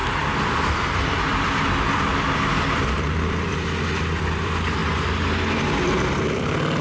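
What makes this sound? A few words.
car exhaust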